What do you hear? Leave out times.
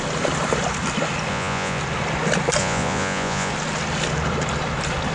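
Wind on the microphone and sea water washing over the rocky shore, a steady outdoor rush with a low hum under it, broken by a few sharp knocks.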